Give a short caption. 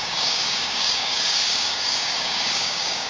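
Airbus H135 helicopter's twin Pratt & Whitney PW206B3 turboshaft engines running on the ground with the main rotor turning: a steady turbine whine over the rotor noise.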